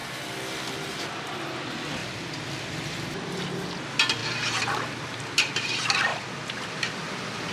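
Metal kitchenware clinking sharply against an aluminium pressure cooker several times in the second half, over a steady background rumble.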